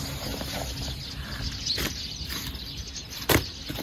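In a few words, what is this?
birds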